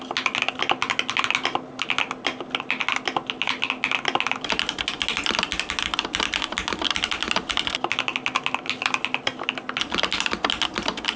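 Fast typing on a mechanical keyboard: a quick, uneven run of key clacks.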